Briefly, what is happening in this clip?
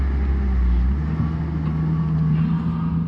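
Caterpillar 320 hydraulic excavator's diesel engine running steadily under working load, its pitch shifting a little as the hydraulics work the arm.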